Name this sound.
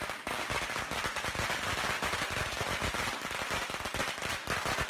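firecrackers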